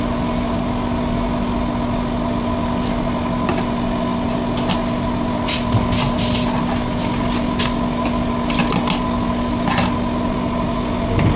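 Chicken cooking in a creamy white sauce in a frying pan on a gas stove, with a spatula scraping and knocking against the pan every second or two over a steady mechanical hum.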